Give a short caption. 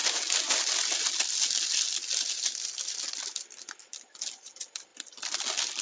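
Cellophane bag crinkling and rustling in bursts as hands gather its top around folded dish towels.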